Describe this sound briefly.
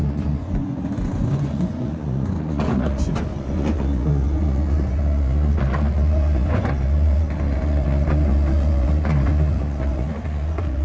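Case crawler excavator's diesel engine running steadily under load while it works, with a few sharp knocks scattered through as the machine handles tree trunks.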